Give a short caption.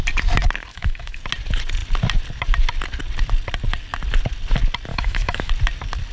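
Mountain bike ridden fast down a dirt trail: tyres crunching over loose dirt and stones, with a dense run of clicks and knocks from the bike rattling over bumps. Wind rumbles on the camera's microphone.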